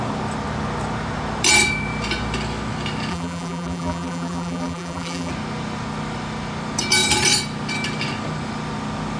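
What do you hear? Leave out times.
Steel transmission parts clinking against each other on a workbench: a few separate sharp metallic clinks.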